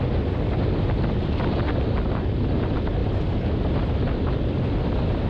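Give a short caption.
Wind buffeting the microphone over the steady running noise of a moving passenger train, with faint clicks from the wheels on the track.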